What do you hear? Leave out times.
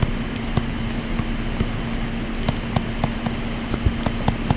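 Light irregular clicks of a stylus tapping on a tablet screen while writing, over a steady low hum and background hiss.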